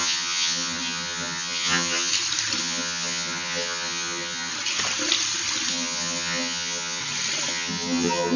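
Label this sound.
tap water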